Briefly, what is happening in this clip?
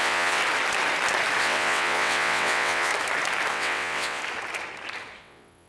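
Audience applauding.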